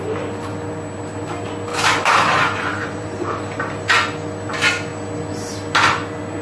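A few sharp knocks and clinks of dishes and utensils being handled at a kitchen counter, the loudest about two seconds in, over a steady low hum.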